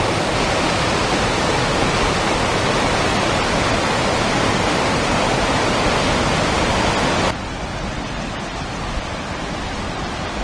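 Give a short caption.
Whitewater rapids of a mountain creek rushing over rocks and fallen logs, a steady rush of water.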